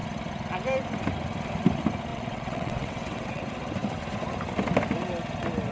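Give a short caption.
A steady low engine hum with scattered faint knocks and distant voices.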